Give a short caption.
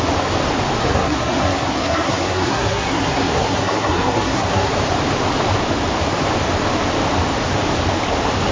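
Waterfall: falling water rushing steadily, deep and full, with no letup.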